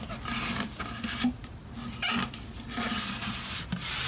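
A rolled paper print and its cardboard mailing tube being handled, rubbing and rustling in short scraping spells, with a couple of light knocks.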